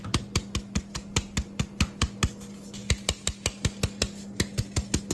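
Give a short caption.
Metal flour sieve knocked by hand to sift flour into a glass bowl.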